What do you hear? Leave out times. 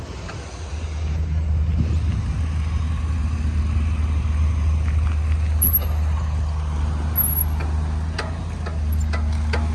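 Steady low rumble of wind on the microphone and knobby mountain-bike tyres rolling on asphalt while riding.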